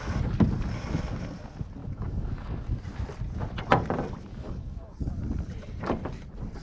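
Wind buffeting the microphone on a small sailing dinghy under way, with a few sharp knocks from the boat and its fittings.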